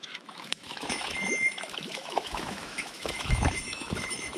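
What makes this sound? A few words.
fish splashing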